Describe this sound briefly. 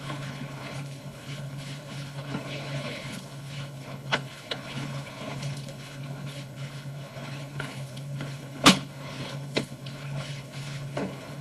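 Sewer inspection camera's push cable being pulled back out of the line: a steady low hum with a handful of sharp clicks and knocks.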